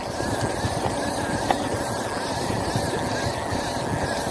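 Steady hum of a boat engine running, with wind and sea noise around it.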